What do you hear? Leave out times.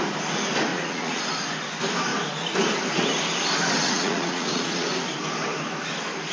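A pack of 2wd short-course RC trucks racing on a dirt track: the steady mixed noise of their electric motors and tyres on the clay.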